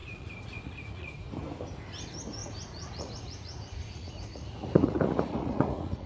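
Small birds chirping: a short run of repeated notes, then a faster, higher run of chirps. About five seconds in, a brief burst of knocks and rattling is the loudest sound.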